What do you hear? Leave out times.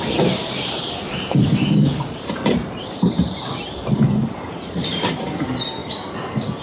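Birds chirping and singing in the background, with irregular knocks, clicks and clatter of things being handled.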